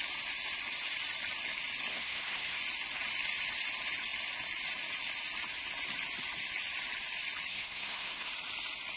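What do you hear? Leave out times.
Pieces of fish frying in hot oil in an iron pan over a wood fire: a loud, steady sizzle.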